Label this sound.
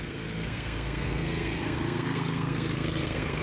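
vehicle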